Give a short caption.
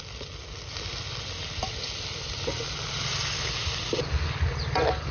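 Chillies, garlic, aromatics and prawns sizzling in hot oil in an aluminium wok, with a steady hiss.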